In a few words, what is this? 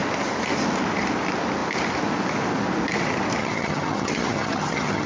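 wheels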